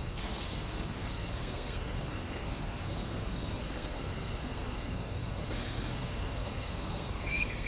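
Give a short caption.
Outdoor woodland ambience: a steady high insect drone.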